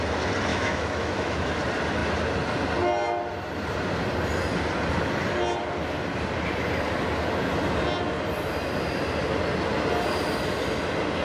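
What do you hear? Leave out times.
Intermodal freight train rolling past: a loud, steady rumble and rattle of wheels on rail.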